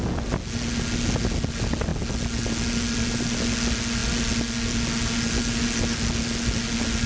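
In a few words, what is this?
drone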